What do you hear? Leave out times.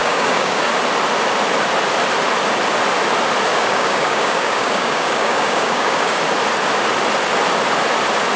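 River rapids: white water rushing and churning over rocks in a small cascade, a steady rush that doesn't change.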